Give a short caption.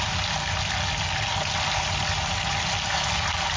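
Fish head frying in oil in a nonstick pan: a steady sizzle with a few small pops.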